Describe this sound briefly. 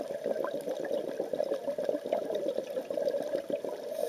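Scuba diver breathing through a regulator underwater.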